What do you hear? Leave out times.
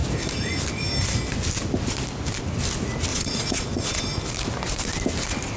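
Japanese maple leaves being plucked off by hand, a quick irregular run of crisp little snaps and rustles of foliage.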